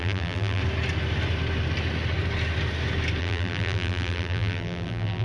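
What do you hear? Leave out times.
Deutz 180.7 tractor running steadily under load while mulching, heard from inside the cab as a loud, deep drone.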